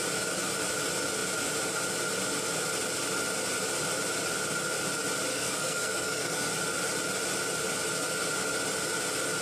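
Electric air pump running steadily, a hiss of rushing air with a thin steady whine, as it inflates a row of latex balloons.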